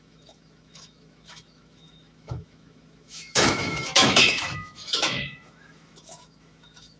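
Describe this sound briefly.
A long rusty steel bar is slid into a van's load bay over other scrap metal.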